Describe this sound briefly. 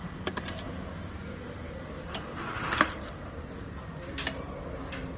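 Metal spoon clinking and tapping against a metal takoyaki pan and a plastic tub as boiled instant noodles are spooned into the pan's cups.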